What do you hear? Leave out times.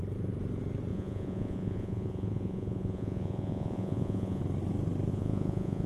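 Motorcycle engine running steadily while riding.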